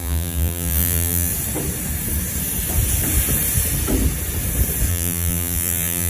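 Rabbit quarters sizzling as they sear on a hot grill. The steady hiss grows louder about half a second in.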